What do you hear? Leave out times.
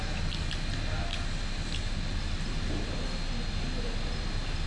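Steady low rumble of restaurant room noise.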